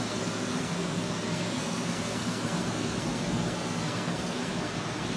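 Steady fan-like hum and hiss, an even rushing noise with a low hum underneath that holds level throughout.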